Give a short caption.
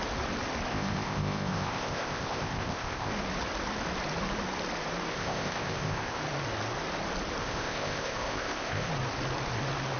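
River rapids rushing steadily over rocks, an unbroken wash of white water.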